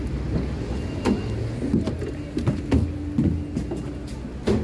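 A standing LVS-86K tram being boarded: a steady low hum, with about five knocks and thuds of feet on the metal entry steps and floor. A steady tone joins the hum about halfway through.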